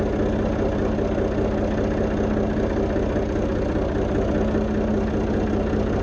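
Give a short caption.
Massey Ferguson 230 tractor's three-cylinder Perkins diesel running steadily just after being started to check the repaired fuel return lines for leaks.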